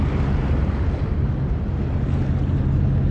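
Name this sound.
ship engine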